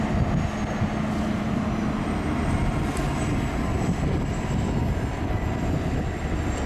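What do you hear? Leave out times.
Canadian Pacific diesel locomotive running steadily as it moves a train of tank cars, engine drone over the rumble of wheels on rail.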